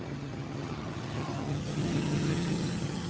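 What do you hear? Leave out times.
Sports car engines and exhausts in city traffic, several cars one after another pulling away.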